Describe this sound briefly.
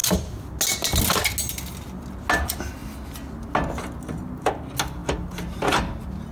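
Metal-on-metal clanks and clinks as the upper ball joint and the steering knuckle (spindle) are worked back together.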